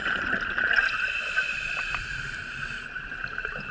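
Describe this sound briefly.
A scuba diver breathing through a regulator underwater, heard through a GoPro's waterproof housing.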